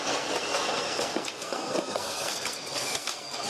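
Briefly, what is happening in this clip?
Continuous clatter and clicking of plastic and metal parts as a pachinko machine's frame and covers are pried apart and handled. A thin high machine whine that slowly drifts up and down in pitch runs on and off underneath.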